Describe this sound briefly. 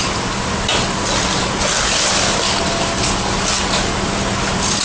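Scissors snipping Japanese fir sprigs and needles from the branches.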